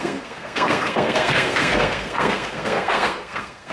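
Groceries being handled and put away: plastic packaging and bags rustling, with light knocks and clatter at the cupboard.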